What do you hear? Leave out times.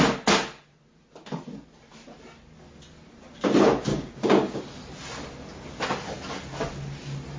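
Claw hammer striking a flat-pack wooden drawer under assembly: about seven quick bursts of several sharp blows each, with short pauses between bursts.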